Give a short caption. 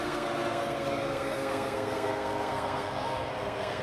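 Several radio-controlled scale model aircraft flying past together, the engines of the different models running at once in overlapping steady tones. Their pitches slide downward as they pass.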